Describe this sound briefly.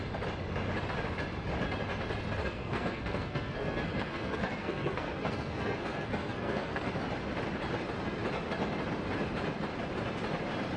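Freight train of tank cars and wagons rolling past close by, with a steady noise of wheels on rail.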